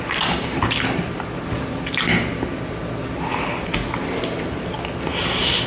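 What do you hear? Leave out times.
Close-up chewing and biting of tandoori chicken lollipop, with irregular wet mouth clicks and smacks.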